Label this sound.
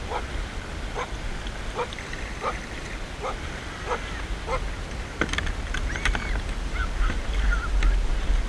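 animal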